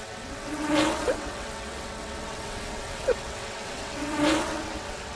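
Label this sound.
drone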